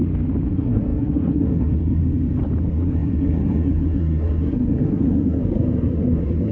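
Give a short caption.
Sport motorcycle engine with an aftermarket exhaust, heard from the bike itself while riding.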